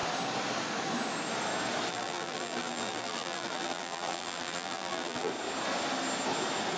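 AEG Bubble canister vacuum cleaner running steadily: a loud rush of air with a high motor whine, the nozzle being pushed across a wooden floor.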